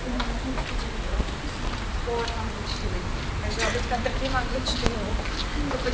prag, nemocnice kralovske vinohrady - coffee machine
16 May 2011